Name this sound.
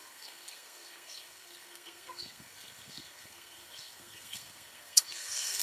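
rooster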